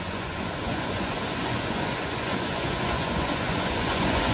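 Whitewater of a river rapid rushing steadily close by, with a brief knock at the very start.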